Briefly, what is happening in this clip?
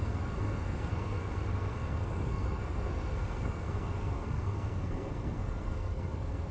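Yamaha YZF-R6S sport bike's inline-four engine running at a steady cruise under way uphill, with heavy wind rumble on the microphone.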